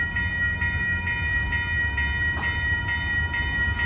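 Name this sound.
crossing bell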